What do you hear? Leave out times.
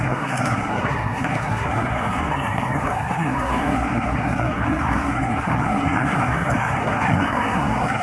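Kubota 5501 tractor's four-cylinder diesel running steadily under load, driving a PTO straw reaper that cuts stubble and blows the straw into a trailer.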